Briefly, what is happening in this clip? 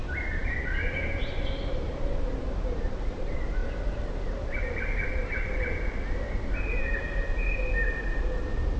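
Woodland birds singing: a string of short phrases of clear, high notes, one after another, over a steady low outdoor rumble.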